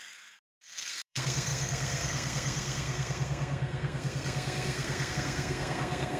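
A hiss that cuts out about half a second in, then a loud, fast, steady engine chugging like a locomotive, about ten beats a second, as the toy train runs.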